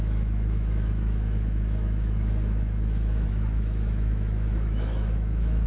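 A loud, steady, low-pitched mechanical hum.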